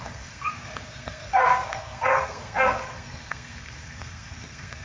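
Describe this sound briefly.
Beagle barking in short single barks.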